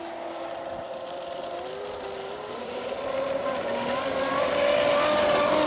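Fast-electric RC offshore racing boats, a 50-inch Expresscraft Thunderbolt and a 60-inch Expresscraft MTI Cat, running at speed with a steady high motor whine from each hull. Several whine pitches climb about two to three seconds in, and the sound grows louder and hissier from about four seconds in as the boats come nearer.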